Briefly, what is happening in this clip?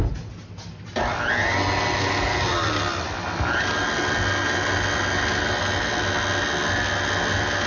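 A couple of knocks.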